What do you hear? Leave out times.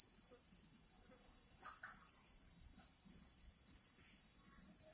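Steady, high-pitched chorus of insects, continuous and unchanging.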